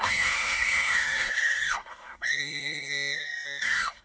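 A person screaming twice: two long, loud, high-pitched screams held at an even pitch, each nearly two seconds, with a short break between.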